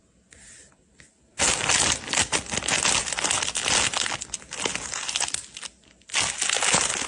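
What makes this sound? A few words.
plastic bag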